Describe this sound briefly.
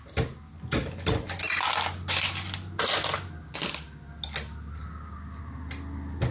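Dillon RL550B progressive reloading press being cycled: intermittent metallic clacks from the press and brass .223 cases clinking as they are handled, with a couple of short pauses.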